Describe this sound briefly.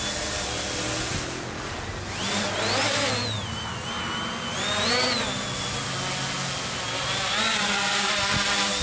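Tricopter's three Turnigy NTM Prop Drive 28-26 1350KV brushless motors and propellers whining in flight, the pitch wavering with throttle corrections.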